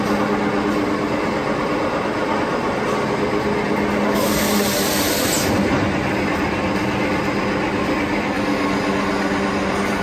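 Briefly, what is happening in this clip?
Automatic stack napkin paper packing machine running.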